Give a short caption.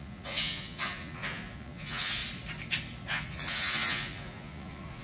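Plastic air hose being handled and fitted onto pneumatic fittings: several short rustling, hiss-like noises.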